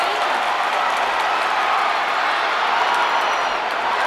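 Steady crowd noise: many voices talking and calling at once, at an even level.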